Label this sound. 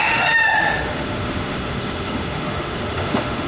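monkey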